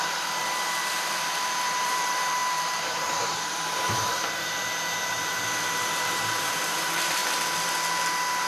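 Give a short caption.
Shark Vertex Pro cordless stick vacuum running steadily on a hard floor, a constant motor whine over the rush of air, on maximum suction with the brushroll on its slower hard-floor setting. A few faint ticks come through.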